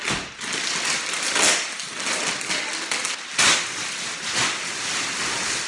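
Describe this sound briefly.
Thick plastic wrapping crinkling and crackling as it is torn open and pulled off a roll-packed mattress by hand, with several louder sharp crackles along the way.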